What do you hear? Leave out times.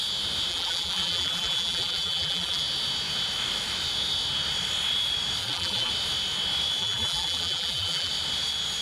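English Electric Canberra's twin Rolls-Royce Avon turbojets running on the ground with a loud, steady high whine over a low rumble.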